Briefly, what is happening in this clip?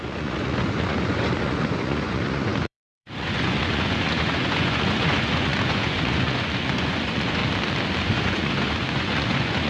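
Steady rushing of a cold lahar flood: muddy water and volcanic debris pouring down the river channel.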